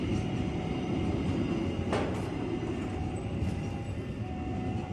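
Freight train of loaded flat wagons rolling through at speed: a steady, loud rumble of wheels on rail, with one sharp clack about two seconds in and a faint thin ringing tone that comes and goes.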